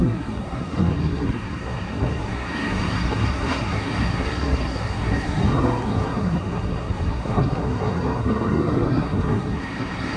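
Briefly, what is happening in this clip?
Jet ski running at speed over choppy water, with heavy wind rumble on the microphone.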